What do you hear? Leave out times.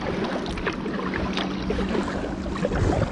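Double-bladed kayak paddle strokes through calm river water: blades dipping and pulling, with scattered splashes and drips, over a low rumble of wind on the microphone.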